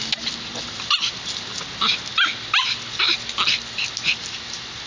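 Dogs giving a string of short, high yips and barks, about ten in all, thinning out after about four seconds.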